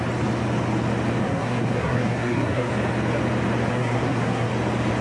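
D11H diesel locomotive's engine running with a steady drone as it pulls a freight train toward the station.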